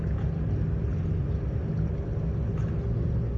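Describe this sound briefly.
Passing freighter's engines heard across the water as a low, steady rumble with a faint hum above it.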